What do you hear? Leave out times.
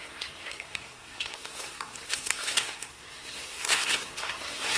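Liquid sloshing and splashing in a large stainless steel basin as gloved hands stir chopped green onions and young radish greens through it, in irregular bursts.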